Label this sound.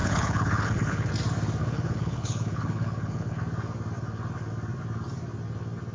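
motorcycle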